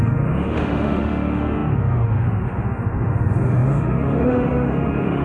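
Motorcycle engine running steadily at cruising speed, heard from the rider's seat with road and wind noise. A faint wavering tone joins it about four seconds in.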